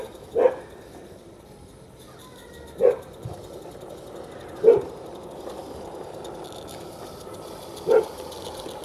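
A dog barking five times, single short barks at uneven gaps, over the steady, gradually louder running of a small live-steam garden-railway locomotive drawing near.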